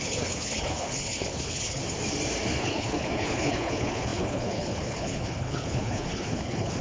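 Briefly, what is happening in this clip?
Container freight train wagons rolling past at close range, steel wheels running over the rails in a steady noise.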